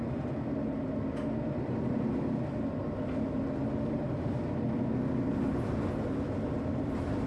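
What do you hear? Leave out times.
Mercedes-Benz Citaro Facelift bus's rear-mounted OM 457 hLA six-cylinder diesel idling at a standstill.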